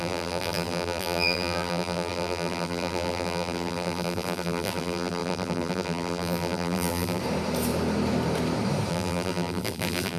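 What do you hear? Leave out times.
Add-on engine sound module on an MN D90 1/16 RC crawler playing a simulated truck engine through its small onboard speaker, swelling and easing as the throttle is worked.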